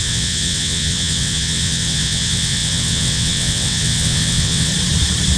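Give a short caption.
A distant engine passing.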